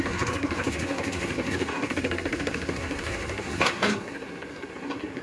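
Powertrac Euro 50 tractor's diesel engine running at a steady low speed, with a rapid even chugging. A brief loud noise comes about four seconds in, after which the engine sounds quieter.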